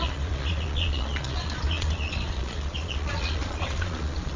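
Small birds chirping in short repeated bursts in the background, with a steady high-pitched tone and a few faint clicks.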